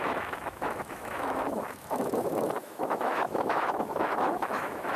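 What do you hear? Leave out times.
Wind buffeting the microphone and the road noise of a bicycle rolling along city streets, with passing traffic.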